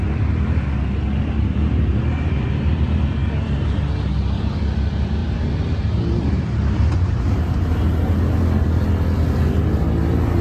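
ATV engine running steadily under way along a muddy trail: a continuous low engine drone with noise over it.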